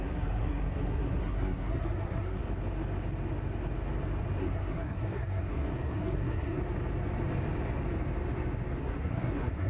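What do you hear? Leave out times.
Yak-50's nine-cylinder Vedeneyev M-14P radial engine and propeller running steadily in flight, heard from inside the cockpit.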